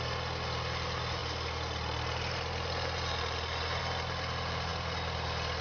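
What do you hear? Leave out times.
1954 International Super M TA tractor's four-cylinder engine running steadily through its vertical exhaust stack as the tractor is driven slowly, with no change in engine speed.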